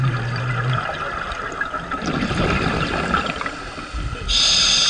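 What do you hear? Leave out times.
Scuba diver breathing through a regulator underwater: three or four slow breaths, each a hissing draw of air through the regulator alternating with a rush of exhaled bubbles.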